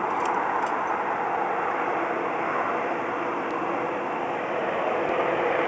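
F-15 Eagle fighter jets' twin jet engines running at high power for takeoff: a steady, heavy rush of jet noise with no breaks.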